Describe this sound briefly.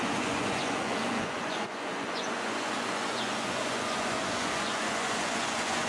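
JR West 223 series electric train accelerating away from a station: its VVVF inverter whine climbs briefly.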